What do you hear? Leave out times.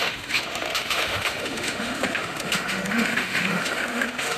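Child's bicycle with plastic training wheels rolling over concrete tiles, rattling with many irregular clicks and knocks.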